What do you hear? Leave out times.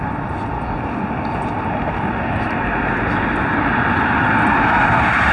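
Road traffic passing on the adjacent highway.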